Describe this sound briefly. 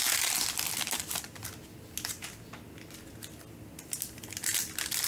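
Foil wrappers of Panini Donruss Optic basketball card packs crinkling and tearing open.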